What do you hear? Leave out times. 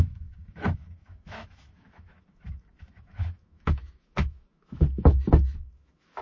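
Wooden planks knocking and thudding as they are handled and laid down.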